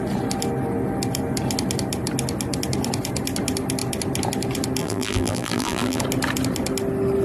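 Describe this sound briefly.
Computer keyboard keys clacking in a rapid, continuous patter.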